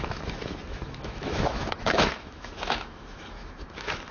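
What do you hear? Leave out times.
Irregular rustling, clicks and knocks of small items and bags being handled and sorted by hand.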